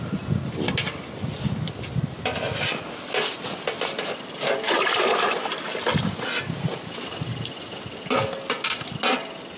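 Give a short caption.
Maple sap being poured from metal sap pails into a plastic bucket: rushing liquid mixed with irregular clanks and knocks of the metal pails and their lids as they are handled.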